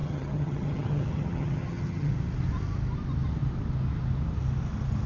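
Steady low drone of a radio-controlled Ugly Stick model airplane flying overhead, its motor and propeller running at part throttle.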